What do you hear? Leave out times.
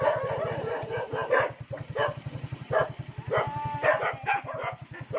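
A dog barking over and over in short, sharp barks, over the steady putter of a small engine running.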